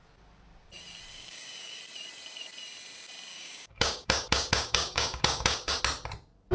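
Metalworking tool sounds: a steady high hiss, then a quick run of about a dozen scraping strokes at four or five a second. About six and a half seconds in, a drill press starts running and drills into a metal butterfly-knife handle blank held in a jig, with a loud, steady hum.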